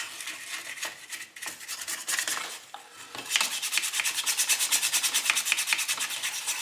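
Toothbrush scrubbing car polishing compound over the tinplate body of a toy train locomotive, a scratchy back-and-forth rubbing of bristles on metal. It is uneven at first, then settles into quick, even strokes, several a second, about three and a half seconds in.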